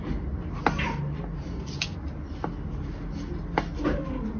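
Hands pressing soft fresh paneer into a cloth-lined container and working the cotton cloth around it: a soft rustle of fabric with about five light, sharp taps spread through, over a low steady hum.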